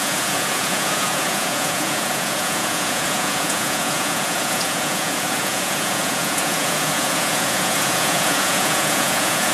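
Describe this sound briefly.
Heavy rainstorm: a steady, dense hiss of pouring rain.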